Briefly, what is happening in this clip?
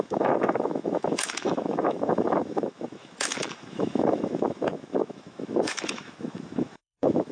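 Four single shots from a Palmetto State Armory 8.5-inch .22LR AR pistol upper, each a sharp crack with a short tail.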